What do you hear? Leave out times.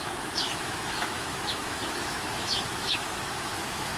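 Steady rush of running river water, with many short, high bird chirps scattered throughout.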